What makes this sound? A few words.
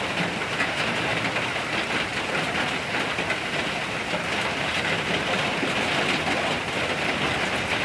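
rain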